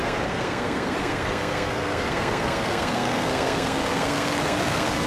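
Go-kart engine running hard, heard from on board, its tone climbing slowly in pitch as the kart accelerates out of a bend and along the straight, under a heavy, loud rush of noise.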